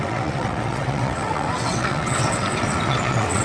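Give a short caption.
Steam locomotive hauling coaches approaching along the line, its rumble growing steadily louder as it nears.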